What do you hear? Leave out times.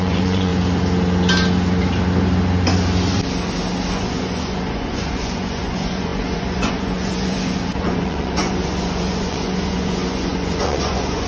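Hands rubbing masala paste onto a whole fish in a steel bowl, with many sharp clicks and knocks against the metal over a steady low hum.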